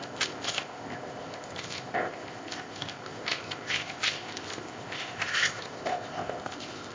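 Orange peel being pulled off the fruit by hand, the scored rind tearing away in short, irregular crackles.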